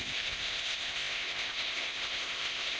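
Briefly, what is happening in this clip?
Heavy rain pouring down onto paving and roofs in a thunderstorm: a loud, steady, dense hiss with a low rumble underneath.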